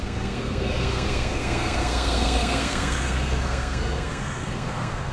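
Double-decker bus engine running close by, a steady low rumble that fades about four seconds in, over general street traffic noise.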